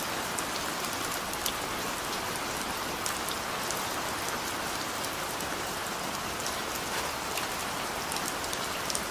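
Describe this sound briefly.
Steady rain recording: an even hiss of rainfall with scattered sharper drop ticks throughout, used as the background bed of a subliminal track.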